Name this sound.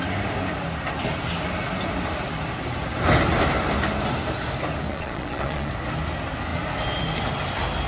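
concrete mixer truck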